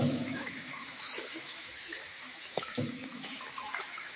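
Water swishing under a paddled tour boat, two low paddle strokes about three seconds apart, over a steady high hiss.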